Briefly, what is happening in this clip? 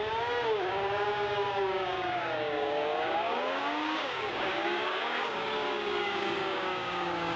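Racing car engines revving hard.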